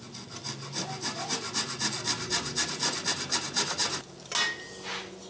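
A wooden dowel being worked into a drilled hole in a knotty alder frame, wood rubbing on wood in a quick, even series of scraping strokes. A single sharp knock comes about four and a half seconds in.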